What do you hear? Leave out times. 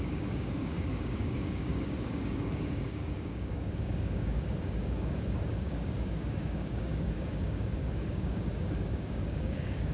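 Cabin noise inside a Boeing 737-400 in flight: the steady rush of air and the drone of its CFM56-3 engines.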